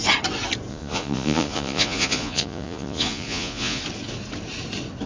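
Eating sounds of someone chewing chicken wings: irregular soft clicks and rustles, with a paper napkin being handled.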